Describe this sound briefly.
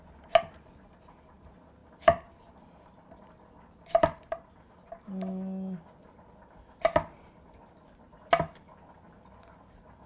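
A knife cutting firm green mango on a cutting board.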